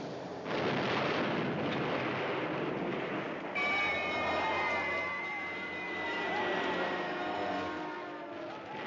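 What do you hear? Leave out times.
Air-raid battle sounds: a dense, continuous din of explosions and aircraft, with shouting voices.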